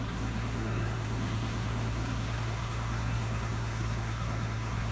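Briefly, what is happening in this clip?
Simplicity Legacy garden tractor engine running steadily at a constant speed, heard close up from the driver's seat.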